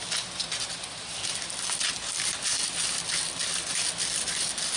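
Irregular light clicking and rustling of hands handling a steel washer, nut and cable lug on a truck battery's terminal stud.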